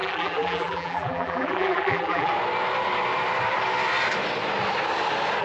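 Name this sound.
car engine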